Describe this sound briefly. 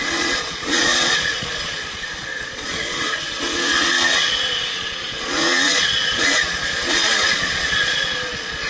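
1984 Yamaha IT200's two-stroke single-cylinder engine being ridden hard on a dirt trail, revving up and down with each throttle change. Frequent knocks and clatter come from the bike over rough ground.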